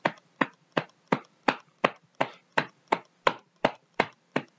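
A man thumping his own chest with his fist: a steady run of short dull thuds, about three a second.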